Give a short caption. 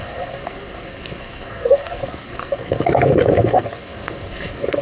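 Muffled underwater sound picked up by a camera in a waterproof housing: water gurgling and sloshing around it.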